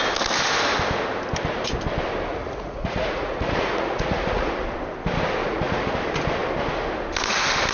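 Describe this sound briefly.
Submachine guns firing repeated full-auto bursts.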